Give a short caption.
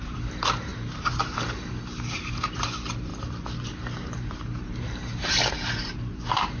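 Playing cards being laid down one at a time on a wooden table: about eight short, sharp card taps and slaps.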